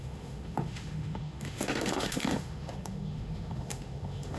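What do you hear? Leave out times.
Toy packaging crinkling and rustling as it is handled and opened.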